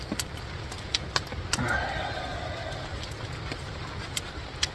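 Small open wood fire crackling, with scattered sharp pops at irregular spacing, and a brief soft rustle about two seconds in.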